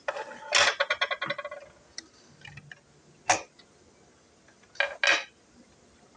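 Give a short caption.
Plastic toy locomotive tender being taken apart by hand: small clicks and knocks of plastic parts and a screwdriver.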